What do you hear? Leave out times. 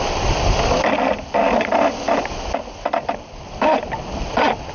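Water rushing and splashing along the hull of a sailboat under way, a steady loud noise broken by frequent brief knocks and short dips in level.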